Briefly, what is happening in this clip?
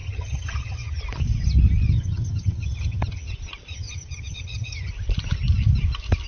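A person wading through river water.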